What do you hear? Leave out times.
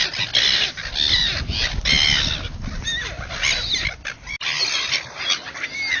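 A flock of small gulls squealing and calling over one another without pause while they crowd around to be fed.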